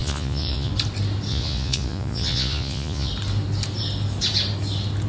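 Close-up eating sounds: wet chewing and lip smacks from a mouthful of papaya salad with raw shrimp, coming as irregular short smacks about once a second, with a few sharp clicks. A steady low hum runs underneath.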